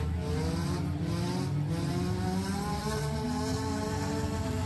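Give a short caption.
Several compact-car engines in a demolition derby revving hard, their pitch rising and falling.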